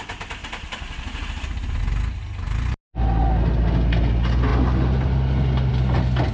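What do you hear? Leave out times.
Loaded log truck's diesel engine working to pull the bogged-down truck out of deep mud.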